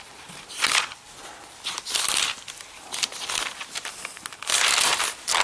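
Pages of a Bible being turned and rustled while a passage is looked up, in several short irregular rustles, the loudest about four and a half seconds in.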